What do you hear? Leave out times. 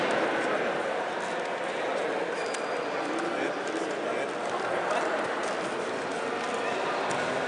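Indistinct chatter of many overlapping voices echoing around a gymnasium, with a few faint knocks.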